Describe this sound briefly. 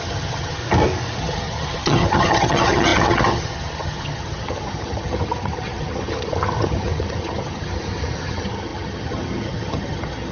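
Sliced onions sizzling as they fry golden in oil in a metal saucepan. A spatula scrapes and clicks against the pan in scattered sharp knocks and two short spells of brisk stirring.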